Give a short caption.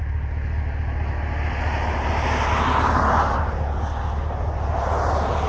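Steady road and engine rumble inside a moving vehicle.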